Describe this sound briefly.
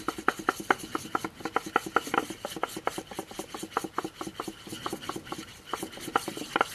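Paintbrush mixing enamel paint on a clear plastic lid used as a palette.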